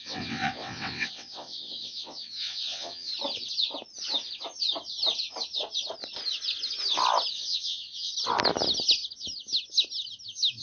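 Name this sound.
chicken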